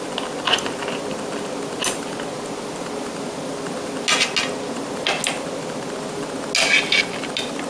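Metal tongs clinking against a ceramic plate: about a dozen sharp, irregular clinks, some in quick clusters, the loudest near the end, over a faint steady hum.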